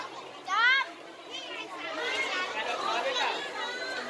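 Children's voices talking and calling out over one another, with two high, rising exclamations in the first second.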